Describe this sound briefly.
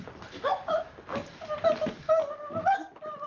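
A woman wailing and crying in long, high, wavering cries without words, over the clatter of footsteps and shuffling.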